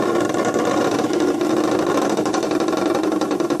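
Two Beyblade spinning tops whirring against each other at the center of a plastic stadium as their stamina runs down: a steady hum with a fine, rapid rattle where the tops rub together.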